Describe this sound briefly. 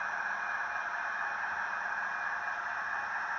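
Model railway locomotive and wagons running on the track: a steady, even whirr of motor and wheels on the rails.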